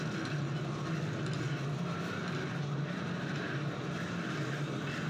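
Full-automatic thread rolling machine running: its motor and belt-driven flywheel turning the rolling dies, a steady mechanical hum that swells regularly about once a second.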